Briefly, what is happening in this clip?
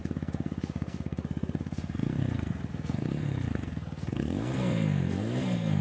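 TVS Apache RTR 160 4V's 159.7 cc single-cylinder four-stroke engine idling through its exhaust.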